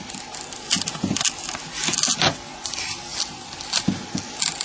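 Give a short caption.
Small handling noises of the glued-in flip circuit board (flip PWB module) of a Nokia N93 being peeled up from its adhesive: scattered light ticks and scraping.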